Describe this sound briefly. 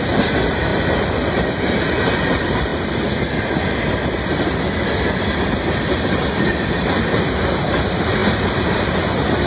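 A freight train of covered hopper cars rolling past a grade crossing, the steel wheels making a steady rumble on the rails.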